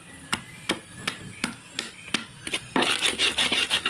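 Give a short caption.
Stone pestle (ulekan) grinding and pounding garlic, shallots and chillies into spice paste in a clay cobek mortar.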